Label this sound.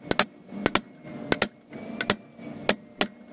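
hammer and punch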